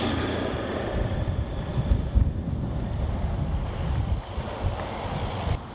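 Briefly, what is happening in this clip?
Roadside noise.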